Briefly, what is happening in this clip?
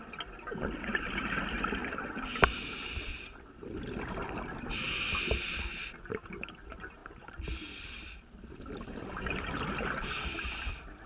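A scuba diver's regulator breathing, heard underwater.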